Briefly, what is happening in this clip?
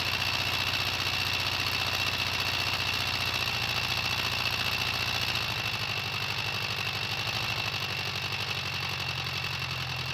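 LEGO model of a Detroit Diesel 4-71 engine running steadily.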